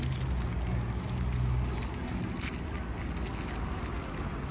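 Street traffic, with a steady low engine rumble from a vehicle, and the crackle of a plastic bag around a bun being handled.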